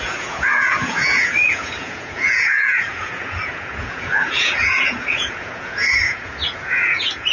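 Birds calling: many short calls scattered through, the loudest about three seconds in.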